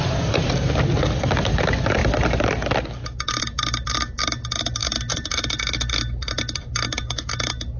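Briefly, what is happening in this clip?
Long acrylic fingernails tapping rapidly on a pink metal tumbler, with sharp, slightly ringing clicks in two long runs and a pause between.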